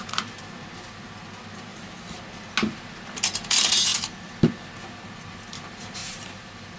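Metal tweezers clicking and scraping against the small metal connector cover inside a smartphone as it is pried up and lifted off: a few sharp clicks at the start, a scratchy scrape about three and a half seconds in, then a single knock.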